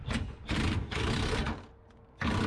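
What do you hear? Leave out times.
An impact wrench running in bursts on the subframe bolts: a few quick blips.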